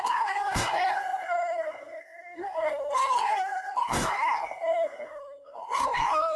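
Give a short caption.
Howling: a run of long calls, each sliding down in pitch and some wavering, from a person howling to set off a small white dog and the dog howling along. At the loudest howls there is crackling distortion.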